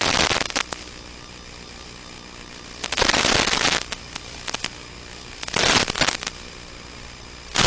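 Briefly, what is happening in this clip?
Steady hiss of an analog FPV video link's audio, broken by loud bursts of crackling static.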